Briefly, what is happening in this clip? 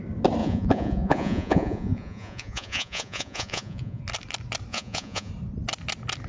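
Hard plastic clicking and clattering as a plastic umbrella-shaped candy tube filled with jelly beans is handled.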